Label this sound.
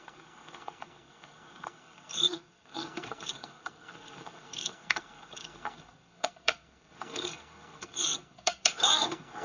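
toy washing machine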